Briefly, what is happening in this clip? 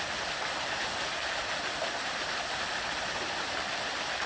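Steady, even rushing noise of water, with a few faint ticks.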